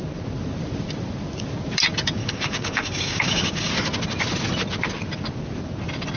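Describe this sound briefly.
Small steel parts and hand tools clinking and tapping on a steel base plate as they are picked up and set down. Scattered clicks.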